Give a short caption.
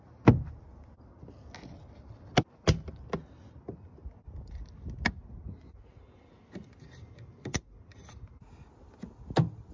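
A string of sharp clicks and knocks from car door parts being handled and refitted: the handle's metal linkage rods, plastic clips and the interior door panel.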